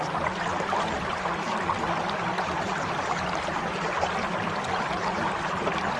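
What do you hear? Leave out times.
Steady rushing of flowing water, even and unbroken, with faint low steady tones underneath.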